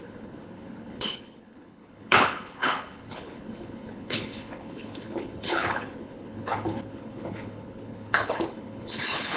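A metal spoon stirs a block of butter into thick pav bhaji in a metal kadai, with irregular scraping and knocks against the pan. After a single click near the start, the stirring begins about one and a half seconds in and turns into longer scraping strokes toward the end.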